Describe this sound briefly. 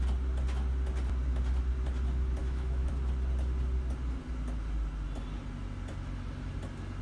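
Deep chugging from a Stagecoach London bus, heard from inside the saloon.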